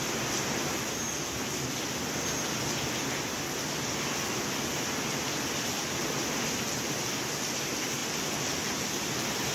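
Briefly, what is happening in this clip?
Steady rain, an even unbroken hiss.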